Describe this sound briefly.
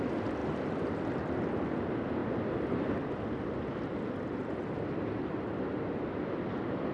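Push boat's diesel engines running steadily as the push convoy passes, mixed with the wash of river water.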